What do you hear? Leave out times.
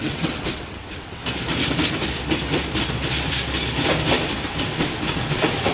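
JR Shikoku diesel limited-express train passing close by, its engine running under a steady rumble as the wheels clack over the rail joints.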